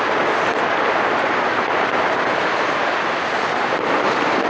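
Fireworks display: a dense, continuous crackle with many sharp pops scattered through it, one stronger bang about four seconds in.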